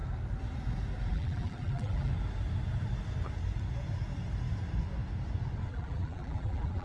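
Croydon Tramlink Bombardier CR4000 tram running slowly in to the platform: a steady low rumble with a hiss of running noise above it.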